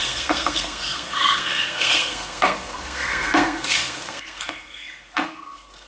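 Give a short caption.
Hands kneading soft dough in a plastic bowl: scattered soft pats and squishes, with a few sharper knocks of the hands or bowl.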